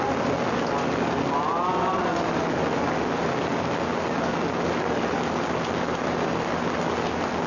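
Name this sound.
noise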